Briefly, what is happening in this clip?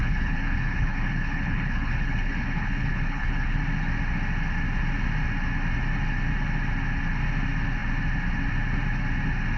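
Race car engine idling steadily, heard from inside the cockpit.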